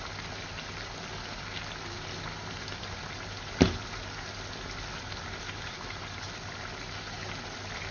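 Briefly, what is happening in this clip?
Igado cooking in a pan: a steady low bubbling hiss of the simmering stew.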